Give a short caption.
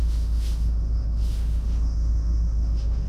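City bus running, a steady low rumble of engine and running gear.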